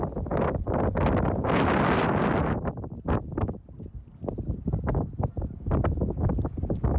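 Wind buffeting the microphone in uneven gusts, a low rumble with crackles, loudest in a long gust about one and a half seconds in.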